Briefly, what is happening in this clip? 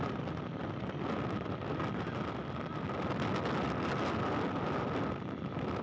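Wind rushing over the microphone on a moving motorcycle, with the bike's engine running underneath as a steady noise.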